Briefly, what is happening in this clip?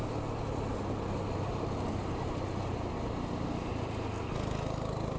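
Go-kart's small single-cylinder engine running hard, heard close from the driver's seat.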